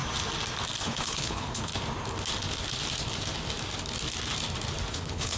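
Scattered faint clicks and rustling as a chiropractor's hands work a patient's head and neck during a neck adjustment, over a steady low room hum.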